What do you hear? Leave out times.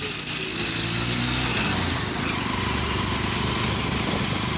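Steady engine and road noise heard on board a moving vehicle in traffic.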